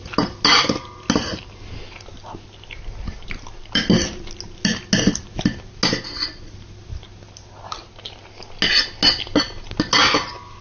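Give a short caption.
Close-up eating sounds: crunchy chewing of toasted bread, with a fork and spoon clinking and scraping on a ceramic plate in irregular taps.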